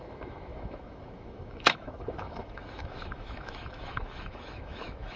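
Spinning reel being cranked to retrieve a jig: one sharp click about one and a half seconds in, then steady rapid ticking of the reel, about four to five ticks a second, over a low wash of wind and water.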